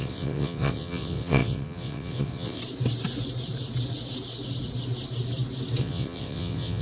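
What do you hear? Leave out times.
Birds chirping in the background over a steady low hum, with scattered small clicks and rattles as the golf cart's forward-and-reverse switch and its wire connectors are handled.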